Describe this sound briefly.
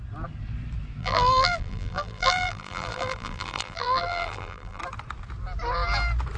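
Canada geese honking as a flock circles overhead.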